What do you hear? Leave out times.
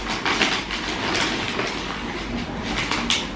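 Someone chewing crunchy potato crisps.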